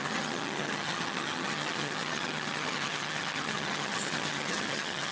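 Blizzard wind blowing steadily, heard as an even rushing noise.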